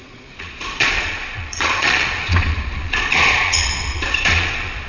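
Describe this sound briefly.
Squash ball knocks on a wooden-floored court: a few separate hits early on.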